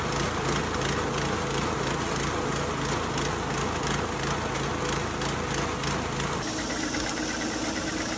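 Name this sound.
auger engine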